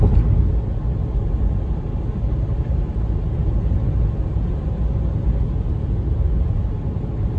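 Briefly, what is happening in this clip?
Car cabin road noise: a steady low rumble of tyres and engine while driving, broken by about five brief thumps.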